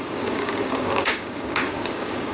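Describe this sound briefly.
Sharp, irregular plastic clicks, about a dozen, as a plastic hook knocks against the clear plastic pegs of a rubber-band bracelet loom and works the bands over them.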